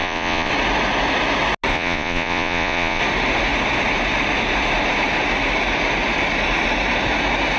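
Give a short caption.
Steady rushing floodwater noise from a tsunami simulation.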